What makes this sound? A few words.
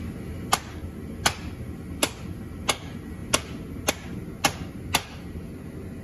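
hammer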